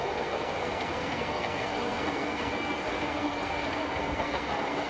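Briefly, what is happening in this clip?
Container freight train passing, the steady, unbroken noise of its wagons rolling on the rails.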